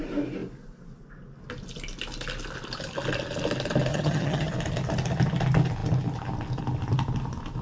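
A zero-sugar drink being poured into a cup: a short click, then a steady pour that starts about a second in and runs for about six seconds before tailing off near the end.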